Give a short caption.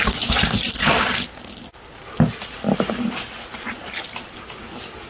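Soapy cleaning solution pours from a bottle and splashes onto foam-covered grout sponges in a plastic tub.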